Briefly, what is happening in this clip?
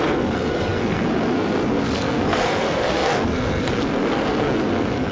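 Electric motor and propeller of an RC glider whining at a steady pitch.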